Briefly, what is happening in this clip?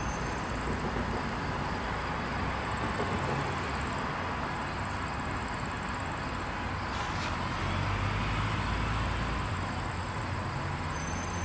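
Steady high-pitched insect chorus.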